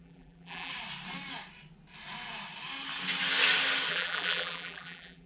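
Linear servos on a toy RC excavator whirring briefly as the bucket tips, then a load of wood chips pouring and rattling into a plastic Bruder dump truck's bed, loudest about three and a half seconds in.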